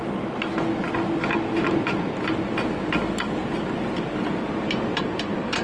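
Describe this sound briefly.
Wheel nuts being threaded by hand onto a steel wheel's studs with a loose socket: irregular light metallic clicks and taps.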